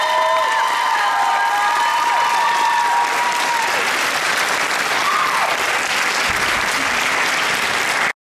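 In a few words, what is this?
audience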